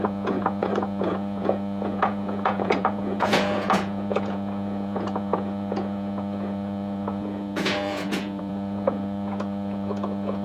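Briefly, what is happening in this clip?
Steady electrical mains hum from the toy-train set-up.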